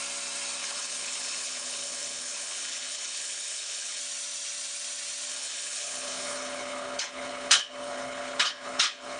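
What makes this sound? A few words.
plasma cutter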